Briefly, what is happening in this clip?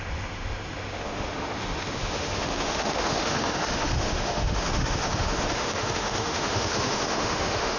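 Gauge One model coaches rolling on garden-railway track: a steady noise of many small wheels on the rails.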